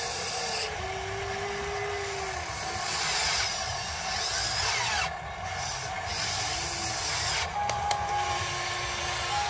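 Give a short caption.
Huina 580 RC excavator's electric motors whining as the arm and bucket work.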